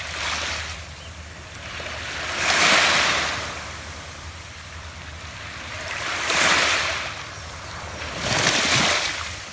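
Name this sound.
ocean waves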